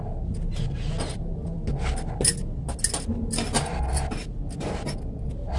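Palms rolling a log of dough back and forth on a stone counter: soft rubbing strokes with scattered light clicks, two sharper clicks near the middle.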